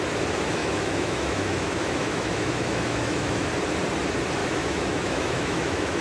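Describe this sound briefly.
Heavy rain pouring steadily onto a paved street, a dense, even hiss that holds at the same level throughout, with no thunder claps.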